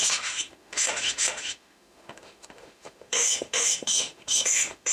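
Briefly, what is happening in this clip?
Metal spoon scraping and clinking against a steel plate, gathering up the last egg noodles, in repeated bursts of clatter. Quieter stretches of chewing noodles come between the bursts.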